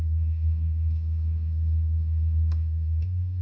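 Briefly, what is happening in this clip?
Klipsch SW-450 subwoofer playing a loud, steady low test tone from a function generator.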